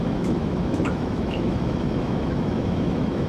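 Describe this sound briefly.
Steady mechanical background noise of a coffee bar.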